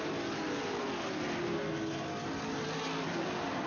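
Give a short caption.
A pack of dirt-track race trucks' engines running hard at once, many engine notes overlapping and rising and falling as the trucks lap the track.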